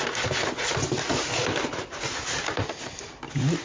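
Styrofoam packing blocks and plastic wrap being shifted inside a cardboard TV box: irregular rubbing with a scatter of short knocks and taps.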